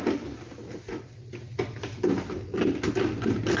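Hands handling a clear plastic dome toy package on its pink plastic base, giving a run of irregular light plastic taps and clicks in the second half.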